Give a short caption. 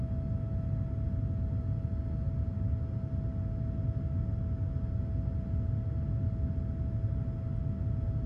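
Steady engine and airflow rumble heard inside the cabin of a Boeing 787-9 climbing after takeoff.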